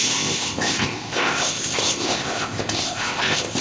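Cardboard box being handled and its flaps folded open, with light rubbing and a few short knocks and scrapes of cardboard.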